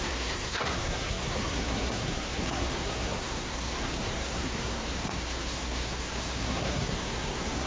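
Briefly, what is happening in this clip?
Steady hiss of background room and microphone noise.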